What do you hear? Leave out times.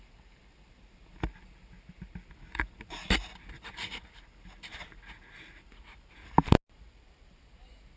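Canoe paddling close by.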